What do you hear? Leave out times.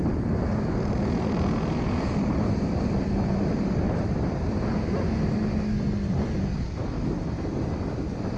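Honda Supra GTR 150 Fi single-cylinder motorcycle engine and wind rush on the helmet-mounted microphone as the bike slows from speed. It goes from a steady engine note to a lower, softer running sound.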